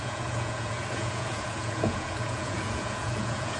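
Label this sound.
machine hum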